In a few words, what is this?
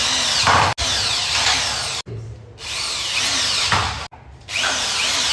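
electric drill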